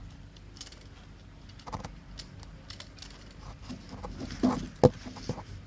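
Irregular light clicks and taps, with two louder knocks about five seconds in, over a faint steady hum.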